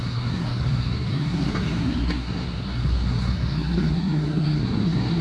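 A motor engine running with a low, steady drone that grows louder about halfway through, with a few faint clicks.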